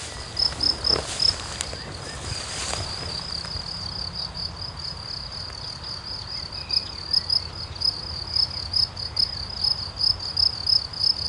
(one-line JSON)
{"title": "Maribor, Piramida - meadow, crickets, wind", "date": "2012-05-27 12:45:00", "description": "crickets and wind in trees on Piramida hill", "latitude": "46.57", "longitude": "15.65", "altitude": "364", "timezone": "Europe/Ljubljana"}